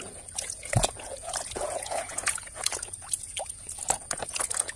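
A hand sloshing and splashing through a basin of thick muddy water and lifting a plastic toy out, with many small irregular splashes and drips and one louder plop about half a second in.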